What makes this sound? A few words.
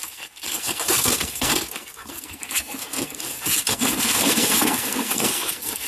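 dog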